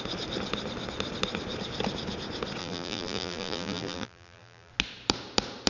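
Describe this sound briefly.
A wooden dowel rubbed rapidly back and forth across a new leather boot sole, a dense scraping and rubbing of wood on leather.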